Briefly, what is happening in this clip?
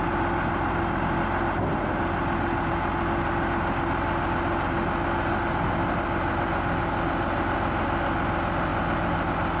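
Cummins 5.9-litre inline-six diesel of a 2000 Sterling L7500 truck idling steadily while its scissor-lift bed lowers.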